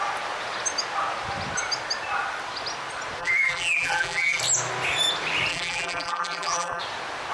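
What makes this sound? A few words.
songbird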